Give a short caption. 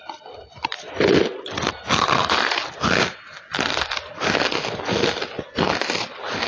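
Banslochan (tabasheer, hard chalky lumps of bamboo silica) being bitten and chewed right at a headset microphone.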